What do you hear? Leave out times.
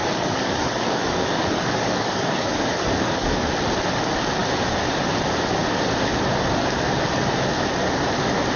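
Heavy tropical rainy-season downpour: a steady, even hiss of rain falling on roofs and foliage, unchanging throughout.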